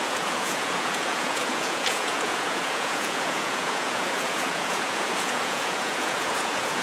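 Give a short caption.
Steady outdoor rushing noise with a few faint ticks and rustles from birch bark being handled and laid on a pole shelter frame.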